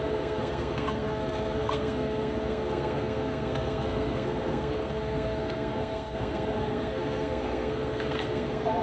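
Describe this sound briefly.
Kitchen range-hood extractor fan running with a steady, multi-toned hum.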